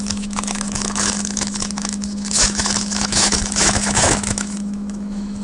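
Foil wrapper of a trading-card pack crinkling and crackling as it is handled and torn open. The crinkling comes in several dense bursts and stops about a second before the end.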